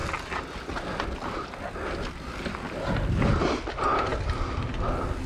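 GT Fury downhill mountain bike rolling fast down a dirt trail: tyres on hardpacked dirt, with the chain and bike rattling and clicking over the bumps. A heavier rumble comes about three seconds in.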